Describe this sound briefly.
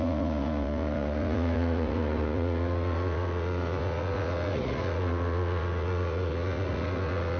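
Kawasaki Ninja 250's parallel-twin engine at racing revs, rising and falling continuously.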